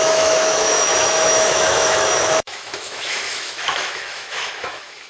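Canister vacuum cleaner running steadily with a high whine, cutting off suddenly about two and a half seconds in. Then quieter, irregular scuffling and knocks of puppies playing on a tiled floor.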